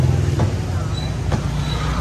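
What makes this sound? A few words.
street traffic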